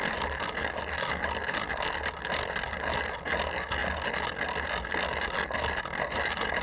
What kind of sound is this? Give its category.
Sound effects > Objects / House appliances